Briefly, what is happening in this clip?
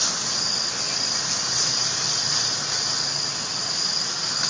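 Steady high-pitched drone of insects in the trees.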